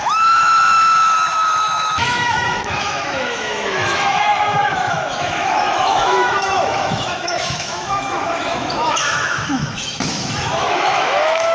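Indoor volleyball rally in a large gym hall: a ball struck hard at the net, then a referee's whistle held for about two seconds. Players shout and call over ball hits, and another long held tone sounds near the end.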